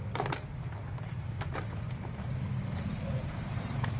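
A few sharp knocks and clicks from handling, the loudest pair about half a second in, over a steady low hum.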